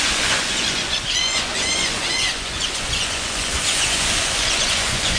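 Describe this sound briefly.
Sea surf washing steadily.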